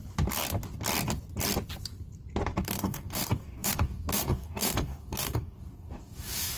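Socket ratchet clicking in short bursts, about two to three a second, as a 10mm socket backs out a bolt on the car's engine undercover. A softer rasp follows near the end.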